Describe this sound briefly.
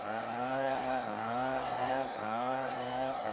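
Stihl MS 381 two-stroke chainsaw ripping a timber lengthwise, running at full throttle under load.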